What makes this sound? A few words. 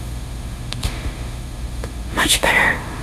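whisper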